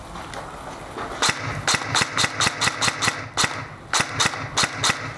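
Airsoft gun firing a quick string of sharp shots, about five a second, with a short break about two-thirds of the way through before a second string.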